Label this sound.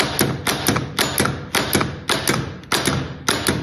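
starter solenoid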